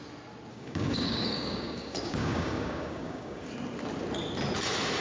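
A basketball bouncing on the gym's court floor during play: two sharp thuds, about a second and a half and about two and a half seconds in, then a louder rush of noise near the end.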